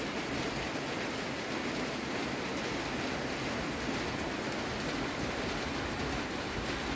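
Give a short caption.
Heavy monsoon rain pouring down in a steady, even rush that holds at one level throughout.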